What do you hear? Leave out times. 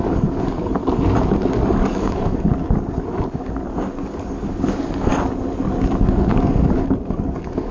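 Rock Machine Blizzard 50 mountain bike ridden over a bumpy dirt trail: knobby tyres rolling and crunching over the ground, with frequent rattles and knocks from the bike, and wind on the microphone.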